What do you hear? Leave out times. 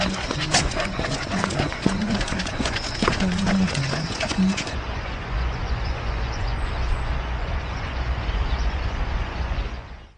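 Footsteps and a corgi's claws clicking on a ridged concrete path during a leashed walk.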